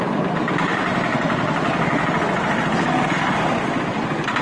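Auto rickshaw engine running with a rapid, rattling chug as the three-wheeler drives slowly past.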